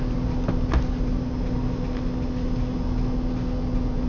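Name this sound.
laptop handling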